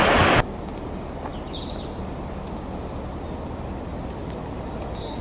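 A loud rushing noise cuts off suddenly within the first second. It gives way to a quiet low steady rumble with a few short, high bird chirps, one near the start and one near the end.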